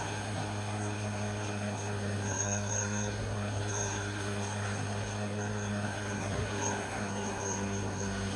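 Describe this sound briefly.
Caterpillar D6R XL bulldozer's diesel engine working as the dozer pushes through felled trees and brush.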